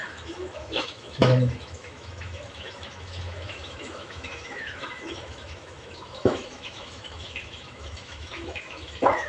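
Fish frying in oil in a shallow pan: a steady sizzle with crackling. A few knocks and clicks sound through it, and a metal spatula clicks against the pan near the end.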